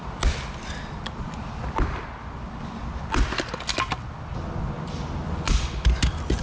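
Firewood being chopped: about four hard blade strikes into wood, roughly a second and a half apart, with lighter knocks between them.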